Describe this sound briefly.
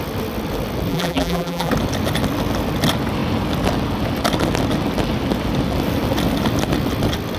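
Steady rush of wind and tyre noise from a moving bicycle, broken by frequent small knocks and rattles.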